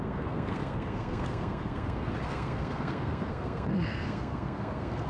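Shallow surf washing in over wet sand, with wind on the microphone; a brief low pitched sound, like a short grunt, comes about two-thirds of the way through.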